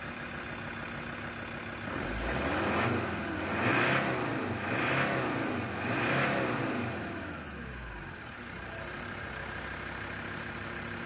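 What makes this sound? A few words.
diesel engine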